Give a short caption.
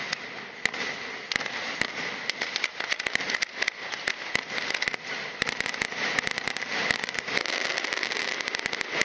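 Fireworks going off in quick succession.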